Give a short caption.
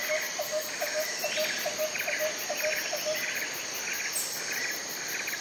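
Tropical rainforest insect chorus: dense, steady, rhythmic chirping and trilling.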